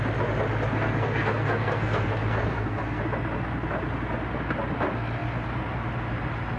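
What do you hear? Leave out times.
Trench excavator working.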